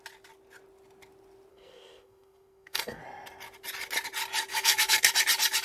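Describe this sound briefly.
A stiff brush scrubbing grime off SU carburettor parts: a few scattered taps and clicks.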